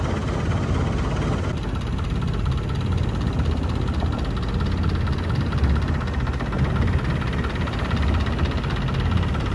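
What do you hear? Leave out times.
Longtail boat's engine running steadily while the boat is under way, a loud, rough low drone.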